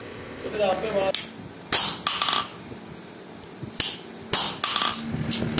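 Hand hammer striking a cold chisel held on an iron disc on an anvil, cutting into the metal: a series of irregularly spaced blows, each with a short metallic ring. A steady low hum comes in about four and a half seconds in.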